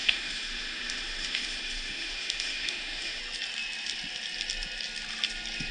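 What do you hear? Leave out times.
Underwater ambience recorded through a diver's camera: a continual crackling over a steady low hum.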